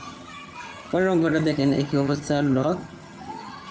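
A child's high-pitched voice for about two seconds, starting about a second in, over a low steady hum.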